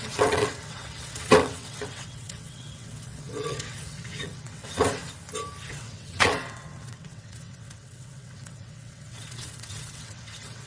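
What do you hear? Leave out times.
Stuffed paratha frying in oil on a tawa, sizzling steadily.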